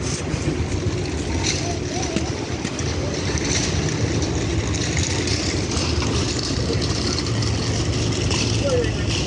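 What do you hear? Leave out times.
A police cruiser idling: a steady low rumble with a light hiss over it.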